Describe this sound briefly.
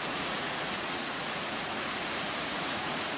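Waterfall in spate after heavy rain: a loud, steady rush of white water pouring down over rock.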